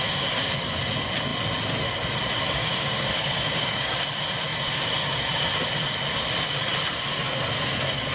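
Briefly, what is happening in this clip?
Belt-driven band saw, powered by a Ruston Hornsby diesel engine, running steadily and cutting log sections. A constant mechanical drone with a steady high whine.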